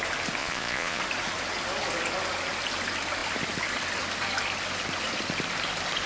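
Steady rushing background noise with a few faint clicks scattered through it.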